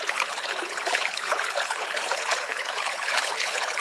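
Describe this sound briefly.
A small stream trickling steadily and faintly, as a nature-sound ambience.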